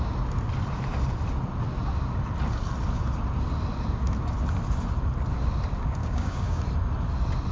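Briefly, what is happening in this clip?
Wind buffeting a body-worn camera's microphone by the sea: a steady low rumble with no distinct events.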